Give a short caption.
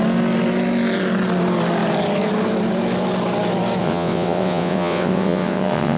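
Several autocross cars' engines racing together on a dirt track, loud and continuous. The revs rise and fall over and over as the cars accelerate, shift and back off for the corners.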